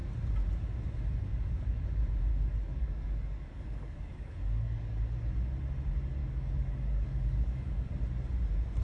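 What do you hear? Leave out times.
Steady low rumble of a car's engine and tyres on a slushy, snow-covered road, heard from inside the cabin, with a few short hissing swells now and then.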